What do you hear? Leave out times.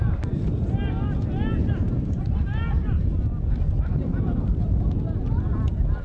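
Touchline sound of a youth football match: scattered shouts from players and spectators over a constant low rumble.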